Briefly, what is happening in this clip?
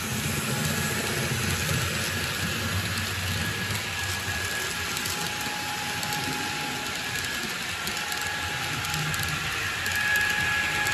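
N-scale model freight train rolling past. The Fleischmann Class 1600 electric locomotive's DCC sound decoder plays a steady electric-locomotive tone over the rattle of the wagons' wheels on the track.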